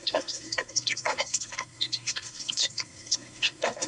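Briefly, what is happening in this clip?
Scattered light taps and clicks with a soft splash of water on a wet tiled floor, as a dog is bathed with a hose.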